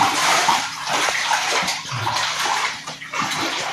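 Footsteps wading through shin-deep floodwater indoors, the water sloshing and splashing with each stride in a repeated rhythm.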